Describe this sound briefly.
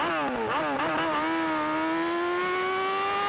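A 2018 Yamaha R6's inline-four with an Akrapovic full exhaust system, revving hard in long rising sweeps.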